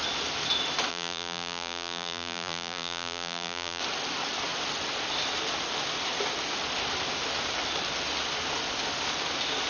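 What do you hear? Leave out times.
Steady rain in a thunderstorm.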